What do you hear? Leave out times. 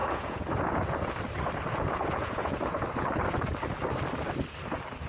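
Wind gusting against the microphone on the open deck of a moving passenger ferry, over the ferry's steady low rumble.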